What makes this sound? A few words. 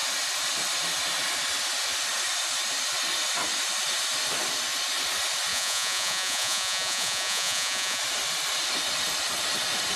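steam engine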